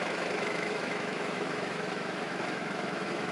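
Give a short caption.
A small engine running at a steady speed, heard from on board the small vehicle it drives as it rides along the track.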